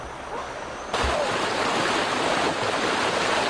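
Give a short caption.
Shallow rocky stream rushing over rapids.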